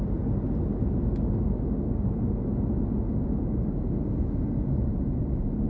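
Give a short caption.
Steady low road and engine rumble of a car cruising at an even speed, heard from inside the cabin.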